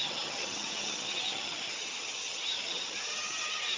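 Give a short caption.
Outdoor ambience: a steady high insect hiss, with short, arching bird chirps, often in pairs, scattered throughout.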